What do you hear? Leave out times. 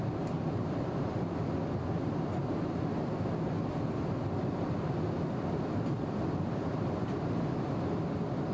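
Steady cabin noise of a Boeing 777-300ER in flight: an even, unbroken rush of airflow and engine noise heard inside the passenger cabin.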